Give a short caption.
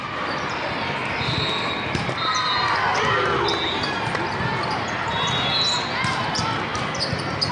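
Indoor volleyball play in a large echoing hall: sharp ball hits and short high squeaks over a steady din of many voices from players and spectators.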